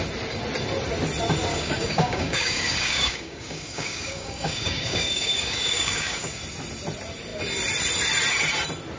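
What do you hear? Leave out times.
Open-top coal wagons of a Babaranjang coal train rolling past, their steel wheels squealing shrilly against the rails on a sharp curve.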